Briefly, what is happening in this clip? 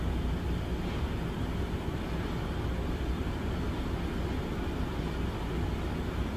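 A steady, unbroken low rumble with hiss, like a vehicle or machine running.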